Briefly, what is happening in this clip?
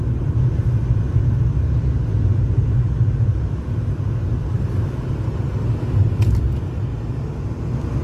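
Steady low rumble of a car driving, heard from inside the cabin: tyre and road noise on a wet, slushy winter road.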